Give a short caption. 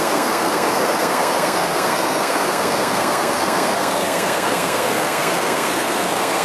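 A reservoir's overflow waterfall, swollen with snowmelt, rushing steadily down a cascade of rocky steps.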